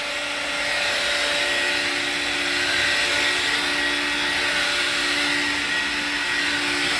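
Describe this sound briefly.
Vacuum cleaner running steadily over the floor: a rush of air with a steady motor whine.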